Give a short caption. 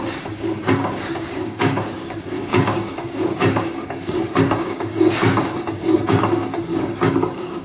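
Manual rotary microtome being worked by its handwheel.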